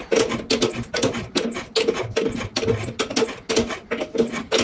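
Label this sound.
thread tap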